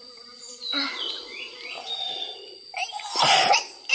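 A person coughing close by, two rough coughs in quick succession near the end.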